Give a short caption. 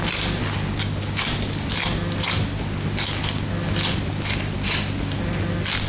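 Knife cutting and meat being pulled and torn away from a fallow deer's neck bones: faint, irregular crackling snicks, about a dozen, over a low steady hum.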